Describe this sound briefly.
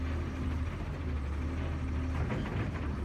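Diesel engine of an Autocar New Way Sidewinder automated side-loader garbage truck running as its arm lifts and dumps a cart.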